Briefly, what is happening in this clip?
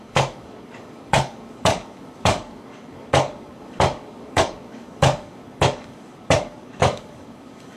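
A rubber mallet repeatedly striking wet acrylic paint on a canvas panel laid flat on a table.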